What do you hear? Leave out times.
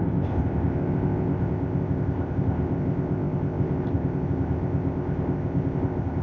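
Jet airliner cabin noise at cruise, heard inside the cabin beside the wing-mounted turbofan engine: a loud, steady, deep drone of engine and rushing air that does not change.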